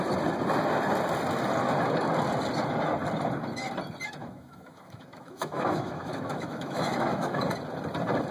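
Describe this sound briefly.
Case steam traction engine on crawler tracks running with a dense, steady mechanical clatter of its gearing and running gear.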